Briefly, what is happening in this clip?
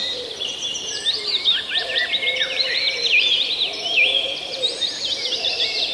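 Many small birds chirping and twittering together: a dense, steady stream of quick, high chirps.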